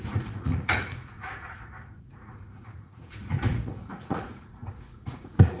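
A kitchen cupboard or fridge-style door being opened and shut: a few light knocks and clicks, then a louder thump near the end.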